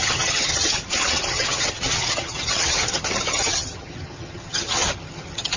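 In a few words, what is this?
aluminium foil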